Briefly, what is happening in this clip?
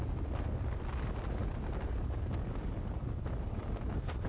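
Wind buffeting the microphone of a BMW R 1250 GS motorcycle on the move, a steady loud rumble over the bike's running, with a few brief louder gusts.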